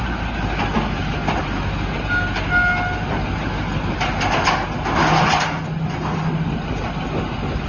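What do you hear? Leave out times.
Diesel engine of a lifted Ford Super Duty pickup, the uploader's 6.4 Powerstroke, running as the truck is driven down a flatbed trailer's ramps.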